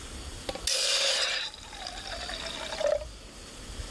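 Water poured from a plastic water bottle into a small stainless steel camping pot: a loud splashing gush about a second in, then a thinner stream with a steady note that stops about three seconds in.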